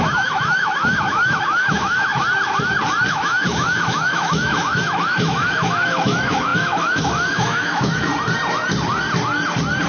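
Police patrol car siren on a fast yelp, a rising sweep repeated about three times a second, with a longer slide near the end.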